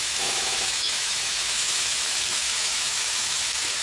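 Food steadily sizzling in a frying pan on the hob, with a small click about a second in.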